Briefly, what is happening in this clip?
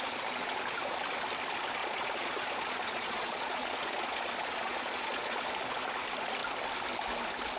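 Steady rushing and trickling of a flowing stream.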